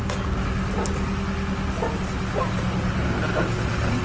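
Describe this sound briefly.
Vehicle engine running steadily at idle.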